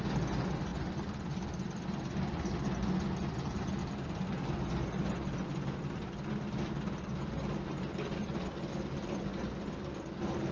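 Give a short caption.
Concrete mixer running: its small stationary engine runs at a steady speed while the drum turns.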